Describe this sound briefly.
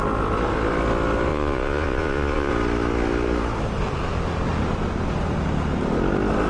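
Motorcycle engine running under way, its note climbing again and again as the bike pulls through the gears.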